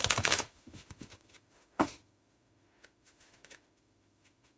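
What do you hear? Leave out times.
A deck of oracle cards being shuffled by hand.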